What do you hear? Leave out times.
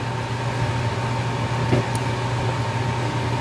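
Soy-sauce broth simmering in a wok around blocks of rice-vermicelli noodles, with two light knocks of a wooden spatula against the noodles and pan. A steady low hum runs underneath.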